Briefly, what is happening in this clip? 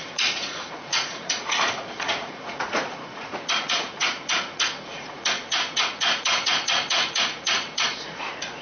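A ring of metal keys hanging from a glass cabinet door's lock, jangling and clicking against the lock and the glass as a cat paws at them. The sound comes in repeated bursts of rapid clicks, with short pauses between.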